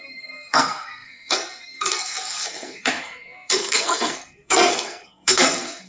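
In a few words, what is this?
spatula and pot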